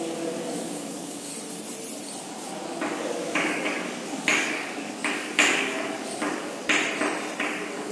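Chalk on a blackboard: starting about three seconds in, a string of about seven quick chalk strokes, each a sharp tap followed by a short scratch.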